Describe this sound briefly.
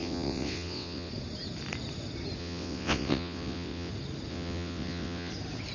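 Outdoor ambience by a flooded river.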